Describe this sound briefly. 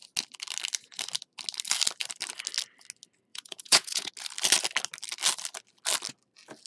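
Sealed box of trading cards being unwrapped and opened by hand: plastic wrapping and packaging crinkling and tearing in irregular bursts of crackling, with short pauses.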